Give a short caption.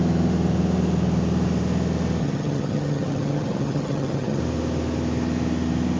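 Beechcraft Debonair's six-cylinder piston engine and propeller droning steadily in flight during the climb after takeoff, heard from inside the cabin.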